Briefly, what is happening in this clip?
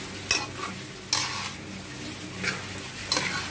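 Chicken frying and sizzling in a stainless steel pot while a metal spoon stirs it.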